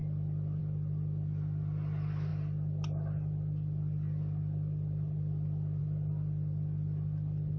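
Steady low electrical hum of a hot air gun running while it heats a phone's screen to soften the adhesive holding the touch and display. A single sharp click comes about three seconds in.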